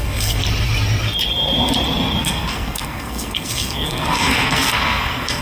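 Eating sounds up close: chewing, with the soft squish of fingers mixing rice and tomato curry on a plate and scattered small clicks. A low hum underneath stops about a second in.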